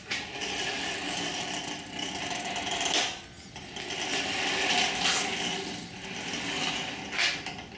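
Carriage of a homemade CNC plasma table pushed by hand along its stainless-steel rail, its bearings rolling and its pinion turning the servo motor along the steel gear rack with a gritty whirr. Two pushes, each ending in a sharp knock, about three seconds in and again near the end.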